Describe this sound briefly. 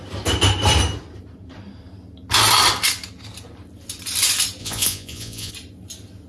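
Cups, glasses and a bunch of cutlery clinking and clattering as they are set into a dishwasher's racks and cutlery basket, a long run of separate knocks and clinks.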